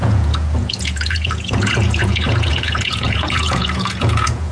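Water poured from a glass cup into a shallow water dish, splashing and trickling in a quick run of small drips for about three and a half seconds.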